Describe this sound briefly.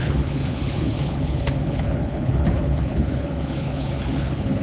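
A car driving slowly on a wet road, heard from inside the cabin: a steady low rumble of engine and tyres.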